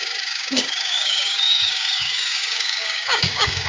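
Small motor of a toy nail-polish machine whirring steadily as it runs, then stopping about three seconds in. A few clattering knocks follow.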